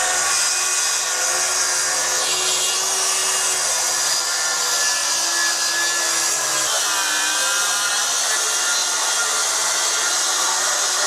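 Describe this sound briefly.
Cordless circular saw cutting through 3/4 inch plywood.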